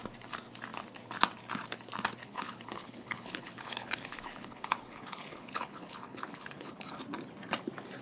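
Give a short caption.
Dog chewing and crunching a whole raw fish, with irregular wet bites and sharp crunches.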